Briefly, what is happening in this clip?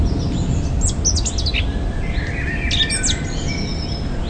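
Several birds chirping and singing in quick, overlapping short notes over a steady low background rumble.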